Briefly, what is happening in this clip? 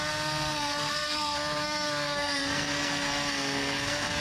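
Rockwell Sonicrafter oscillating multi-tool running with a steady high buzzing whine, its metal blade cutting into steel.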